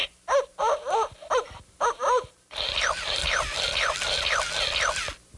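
Plush toy puppy making recorded dog sounds: a short buzzy rattle, a few short yips, then a quick run of falling whines, about two a second.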